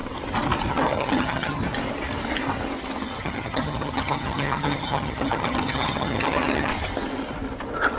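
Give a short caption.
Mountain bike rolling down a rough trail: the rear hub's freewheel ratchet clicks as the bike coasts, mixed with irregular rattles and knocks from the bike over the ground.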